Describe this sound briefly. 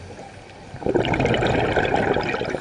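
A scuba diver breathing through a regulator underwater.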